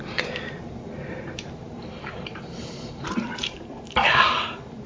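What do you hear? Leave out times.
Scattered small clicks and knocks of a plastic toothbrush and toothpaste tube being handled at a bathroom sink, with a few short rustling scrapes, over a steady low hum.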